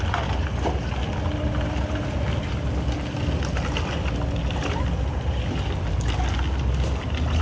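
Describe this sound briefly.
Steady low rumble of a propane burner under a scalding pot, with well water running into a bucket and faint splashes as a plucked chicken is rinsed by hand.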